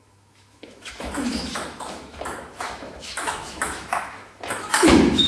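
Table tennis rally: the plastic ball clicks sharply as it is struck back and forth by the rackets and bounces on the table, starting about half a second in after a short hush.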